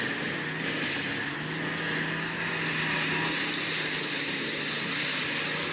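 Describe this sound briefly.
Tracked forestry mulcher running under load.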